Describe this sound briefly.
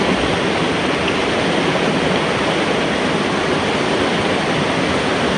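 Dammed-up floodwater rushing and splashing through a culvert pipe as it pours through a gap torn in a beaver dam blockage; a steady, unbroken rush.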